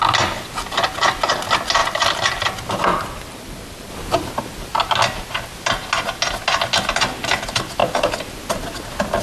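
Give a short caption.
Handling of a 3D-printed plastic duct and its metal thumbscrews on an aluminium laser bed: scattered clicks and knocks, with two stretches of light rattling as the thumbscrews are turned.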